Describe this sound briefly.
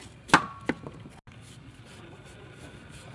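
Kitchen knife slicing the rind off a cantaloupe: crisp cutting snaps in two short clusters.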